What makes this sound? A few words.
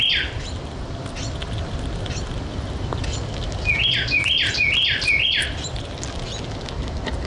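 songbird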